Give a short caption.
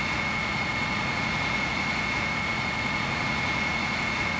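Steady mechanical drone with a constant high-pitched whine running over it, unchanging throughout.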